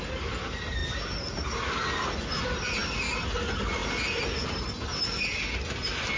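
Freight train of boxcars and tank cars rolling past at close range: a steady rumble of steel wheels on rail, with short, irregular high squeals from the wheels.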